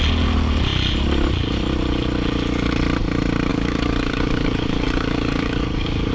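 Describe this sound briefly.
Sport quad's engine running hard under the rider, held at high revs with the pitch wavering and climbing.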